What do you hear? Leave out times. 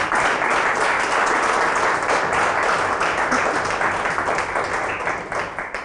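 Audience applause of many hands clapping.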